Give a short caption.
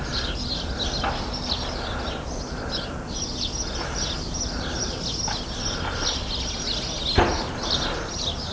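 Small birds chirping continuously: many short high calls, with a softer call repeating at an even pace, over a steady outdoor background.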